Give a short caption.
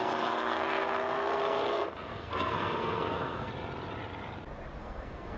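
1934 Alfa Romeo P3 Tipo B's supercharged 3.2-litre straight-eight engine accelerating hard. Its pitch rises in long pulls, with short breaks between them.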